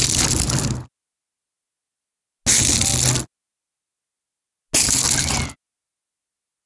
Sound effects > Natural elements and explosions
ROCKCrsh-Samsung Galaxy Smartphone, CU Small Stones, Kicked, X4 Nicholas Judy TDC
Kicking small stones. Four takes. Recorded at Pole Green Produce.